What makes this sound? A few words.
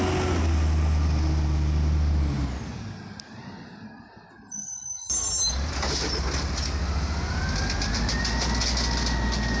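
garbage truck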